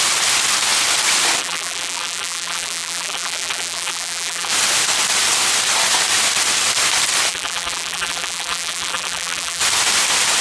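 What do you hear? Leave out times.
Heavy rain falling steadily: an even hiss with a few sharper drop ticks now and then.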